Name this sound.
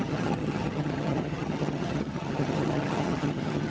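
jet engine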